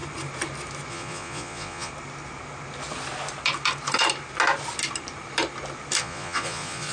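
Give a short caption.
Small parts of a vintage Vespa scooter being handled and fitted by hand, making scattered sharp clicks and knocks.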